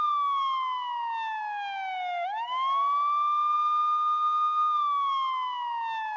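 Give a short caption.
Police car siren on a slow wail.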